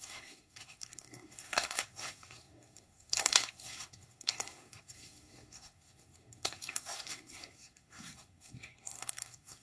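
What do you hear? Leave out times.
Glossy clear slime tinted with eyeshadow powder being squeezed, kneaded and stretched by hand: irregular sticky squelches and snaps as it is pressed and pulled apart, coming in clusters.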